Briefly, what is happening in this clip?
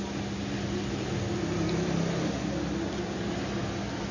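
A steady low mechanical hum.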